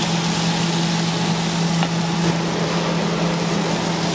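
Steady low machine hum of commercial kitchen equipment with a constant hiss over it, as buns and bacon sizzle on a flat-top griddle.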